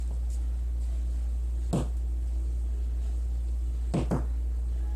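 Sharp finger taps on a sheet of paper taped to a wall: one about two seconds in, then two quick ones near the end, over a faint low hum.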